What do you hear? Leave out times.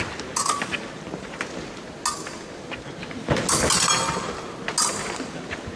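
Épée blades clinking against each other in irregular sharp beats, some ringing briefly.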